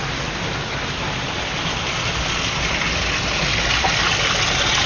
Soundscapes > Nature
acqua corrente fontana (running water from a fountain)
water of a fountain in mountain recorded with cell phone